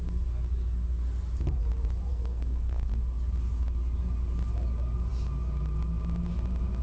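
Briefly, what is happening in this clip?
Odakyu 60000 series MSE Romancecar motor car DeHa 60201 running on the line, heard from inside the car. It has a Toshiba IGBT-VVVF drive and fully enclosed traction motors.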